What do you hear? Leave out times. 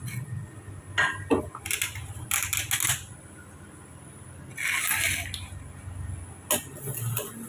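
Clinks and knocks of a knife and hands against a stainless steel pot as pieces of peeled root are cut and dropped into the water in it.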